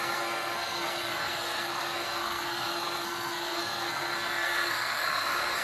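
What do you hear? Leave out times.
Heat gun switched on.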